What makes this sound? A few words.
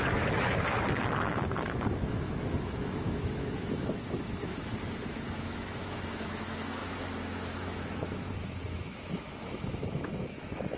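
jet ski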